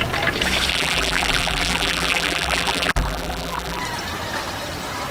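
Pork pieces deep-frying in hot oil in a covered wok: a faint, steady sizzle. It drops out briefly about two and a half seconds in and goes on quieter.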